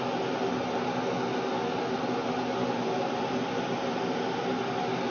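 Steady whir of an air conditioner's fan running: an even hiss with a faint hum underneath, unchanging throughout.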